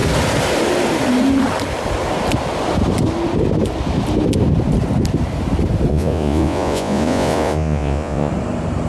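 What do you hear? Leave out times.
Ocean surf breaking and washing in over the shallows, with faint voices calling out now and then.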